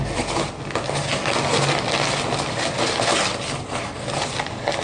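Close-up rustling and crinkling of a paper tissue, with irregular light clicks from handling, as smudged wet nail polish is wiped off a plastic phone case.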